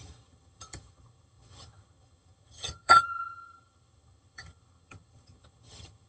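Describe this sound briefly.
Glass hurricane lamp chimneys clinking as they are handled and lifted off the lamps.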